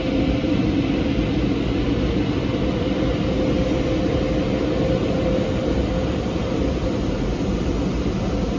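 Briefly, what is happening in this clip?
Drive-through car wash machine running over the car, heard from inside the cabin: a steady low rumble with a faint steady hum.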